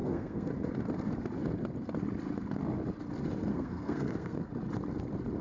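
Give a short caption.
Trials motorcycle engine running as the bike picks its way down rough, rocky ground, with frequent knocks and rattles from the bike jolting over bumps.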